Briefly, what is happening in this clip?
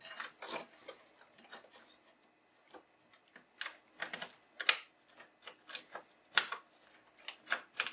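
Irregular small clicks and light knocks of plastic wire connectors and cable being handled and pushed into place inside an espresso machine's wiring.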